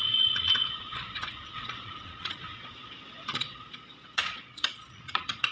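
Key turning in a steel padlock on a door: a run of small metal clicks and rattles as the lock is worked open, sharper and closer together near the end. A steady high whine fades away in the first second.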